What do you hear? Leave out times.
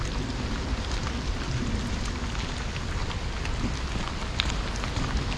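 Steady rain falling, with scattered sharp drop ticks and a low rumble of wind on the microphone.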